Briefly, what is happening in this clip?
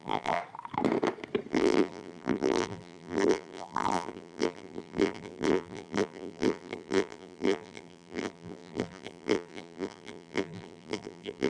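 Crisp wafer sheets bitten and chewed close to the microphone.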